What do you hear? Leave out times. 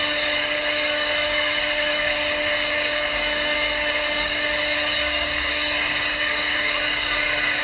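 CNC wood turning lathe running, its high-speed cutter head whining steadily as it cuts along the spinning wooden blank.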